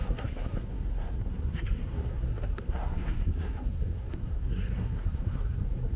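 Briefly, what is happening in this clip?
Feral pigeons cooing, with occasional wing flaps, over a steady low rumble.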